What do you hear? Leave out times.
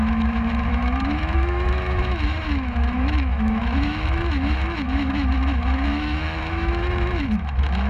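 Onboard engine of a Superlite race car, its pitch rising and falling again and again as the throttle is opened and lifted through tight corners.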